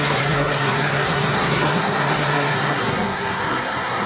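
Heavy-haulage Mercedes-Benz tractor unit's diesel engine running steadily as it hauls a 142-tonne boiler on a multi-axle low-loader, its hum easing off about three seconds in as the cab moves on.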